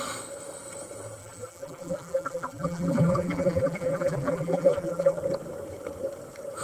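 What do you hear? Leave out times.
A scuba diver breathing through a regulator underwater: a short hissing inhalation.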